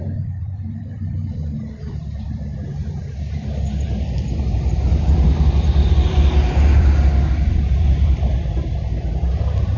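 A car driving up the street toward the microphone. Its engine and tyre noise builds over several seconds into a loud, low rumble as it comes close.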